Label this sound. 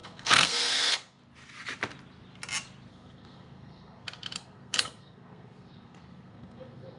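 cordless drill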